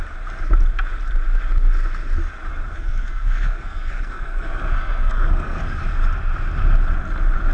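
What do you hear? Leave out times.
Wind rumbling on an action camera's microphone over the steady rush of river water around an inflatable raft.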